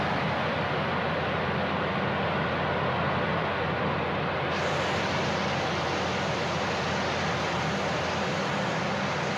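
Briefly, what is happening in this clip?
Rain pouring steadily onto a puddle on bare ground: a loud, even hiss of splashing drops.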